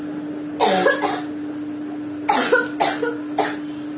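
A woman coughing in two bouts: a quick cluster of coughs about a second in, then three more from about two and a half seconds. The cough lingers from an illness she has not yet recovered from, and it comes on when she talks a lot.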